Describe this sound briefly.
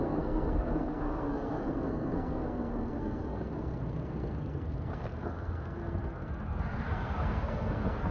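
Fat-tyre electric bike's motor whining under throttle. Its pitch climbs as the bike speeds up, holds.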